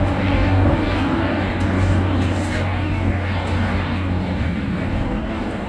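Aircraft engine droning overhead, a steady low hum that slowly fades.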